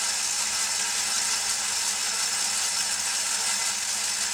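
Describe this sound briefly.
Old metal lathe starting up.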